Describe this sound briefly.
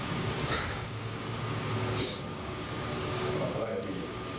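A man's indistinct voice, with a couple of brief hissy sounds, over steady background noise.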